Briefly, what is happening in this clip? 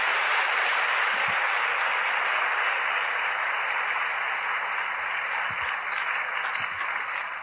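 Conference audience applauding.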